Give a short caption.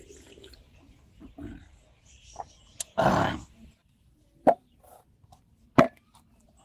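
Large knife chopping into the husk of a young green coconut on a wooden chopping stump.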